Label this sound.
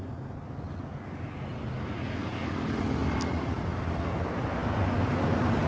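vehicle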